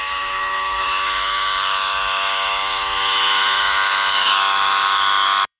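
Electric hair clippers buzzing steadily through a haircut, then cutting off suddenly near the end.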